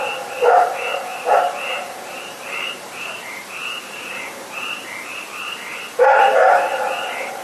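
A dog barking at night: one bark about half a second in and another shortly after, then a pause of several seconds and two barks in quick succession. A steady run of short, high chirping calls repeats throughout in the background.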